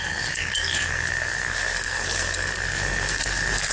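Hooked grass carp splashing and thrashing at the water's surface close to the bank, with a louder splash near the end. A steady high whine runs underneath.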